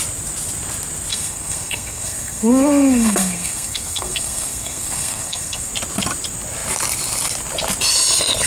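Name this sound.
ambience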